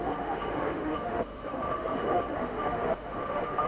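Trackside ambience from a cross-country ski course: a steady, moderately quiet wash of outdoor noise, with a thin steady tone running under it.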